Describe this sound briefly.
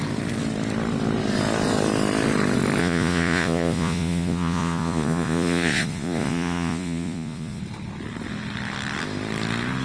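Pit bike engines revving up and down as several bikes ride round a dirt track, the pitch rising and falling with each throttle change.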